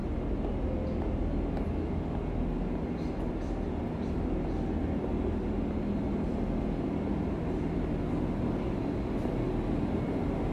Recording of the worrisome Waterloo tramway station in Charleroi. There's nearly nobody excerpt some beggars sleeping. Tramways make harsh sounds because the tracks are curve.